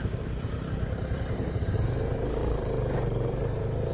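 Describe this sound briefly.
Motorcycle engine running at low speed, a steady low rumble, as the bike moves off slowly over gravel.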